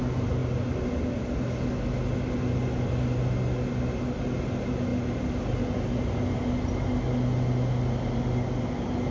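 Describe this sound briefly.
Steady hum of an SRT Red Line electric commuter train standing at the platform, with several held tones, low and high, over an even rush of air-conditioning noise.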